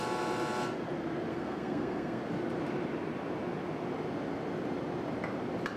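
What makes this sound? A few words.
welding arc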